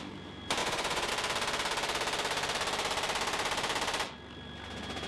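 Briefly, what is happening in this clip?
GAU-21 .50-calibre machine guns firing long, continuous bursts from a CH-53K King Stallion helicopter.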